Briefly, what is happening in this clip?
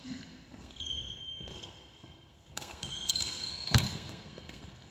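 Badminton rally: rackets striking the shuttlecock with sharp smacks.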